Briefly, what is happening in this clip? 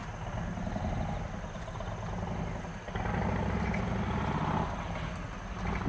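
Distant Cessna 172R Skyhawk's four-cylinder Lycoming engine and propeller droning as the light aircraft flies its approach.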